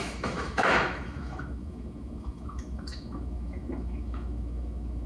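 A single sharp clack about a second in, then faint light clicks and rattles of things being moved about in an open refrigerator, over a low steady hum.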